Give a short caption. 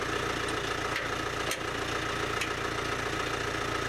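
Tractor engine idling steadily, with a few light metal clicks as parts are fitted by hand.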